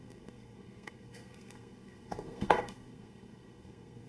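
Hard plastic clicks and clacks from a flat iron and paddle brush being handled and set down: a few faint ticks, then a quick cluster of clacks about two and a half seconds in.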